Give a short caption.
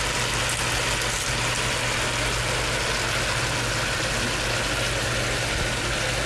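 Spinach, carrots and tomatoes with salt cod sizzling and simmering in a pot: a steady hiss.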